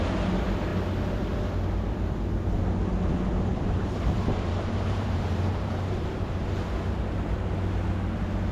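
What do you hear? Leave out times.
Small cabin fishing boat underway: the engine drones steadily at cruising speed while water rushes past the hull and wind buffets the microphone.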